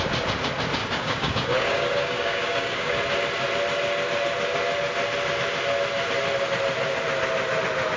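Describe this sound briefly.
Nickel Plate Road 765, a Berkshire 2-8-4 steam locomotive, working hard on its approach, its exhaust chuffing rapidly.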